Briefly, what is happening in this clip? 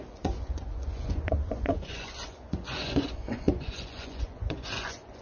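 Water dripping and splashing off a wet landing net while a caught crucian carp is handled and unhooked, with a string of short wet rustles and splashes.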